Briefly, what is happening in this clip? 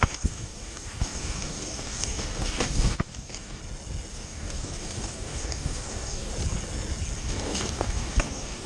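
Mountain bike rolling fast down a dirt singletrack: tyre and trail rumble with scattered knocks and rattles over bumps, and wind rushing over the helmet camera's microphone.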